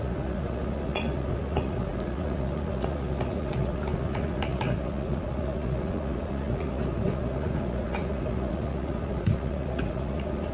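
Knife and fork clicking and scraping against a plate as a grilled steak is cut, with occasional sharper clinks, the loudest about nine seconds in.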